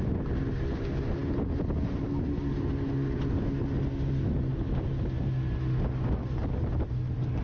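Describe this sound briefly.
Small aluminium boat's motor running steadily at speed through choppy sea, with spray splashing off the hull and wind buffeting the microphone.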